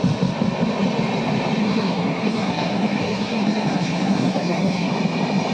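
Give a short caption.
Passenger coaches of an express train passing close at speed: a steady, loud rumble and clatter of steel wheels on the rails.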